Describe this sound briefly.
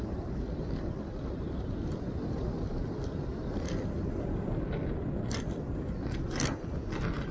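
Velomobile rolling over a rough, bumpy path: a steady low rumble from the tyres and body shell.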